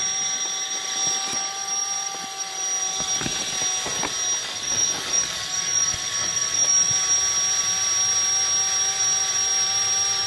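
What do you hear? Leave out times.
Steady whine of a small electric motor, several tones at once that creep slowly upward in pitch, with a few faint clicks and taps scattered through it.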